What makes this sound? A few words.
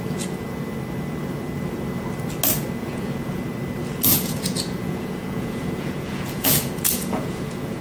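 coins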